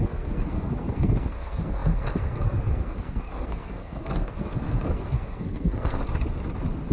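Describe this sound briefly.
Wind buffeting an action camera's microphone on a downhill mountain bike riding a dirt trail at speed, a steady low rumble with tyres on loose dirt and scattered clicks and knocks from the bike rattling over bumps.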